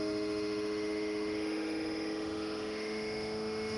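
Siaouwo vacuum sealer's pump motor running with a steady hum as it sucks the air out of the bag, squashing it flat; the vacuum cycle is running longer than it normally does.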